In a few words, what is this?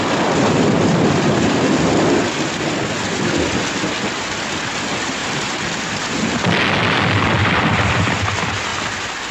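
thunderstorm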